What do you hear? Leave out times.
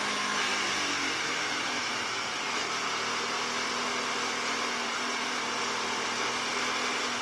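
Hyosung Comet GT250R's 250 cc V-twin engine running at low revs in slow traffic, over wind and road noise.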